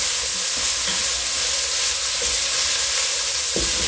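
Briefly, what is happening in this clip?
Chopped onions, carrots and celery sautéing in olive oil in a Dutch oven, sizzling steadily.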